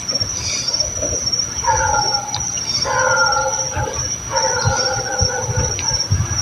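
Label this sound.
calls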